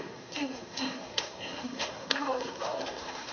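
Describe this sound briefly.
Low murmur of voices in a hallway.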